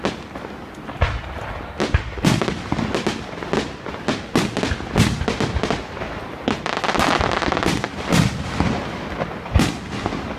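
Aerial firework shells bursting in quick, irregular succession: a string of sharp bangs, with a dense run of rapid crackling about seven seconds in.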